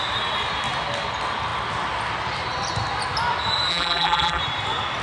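Steady din of a big volleyball tournament hall during a rally: many voices and ball hits from the surrounding courts, with a few brief high squeals over the top.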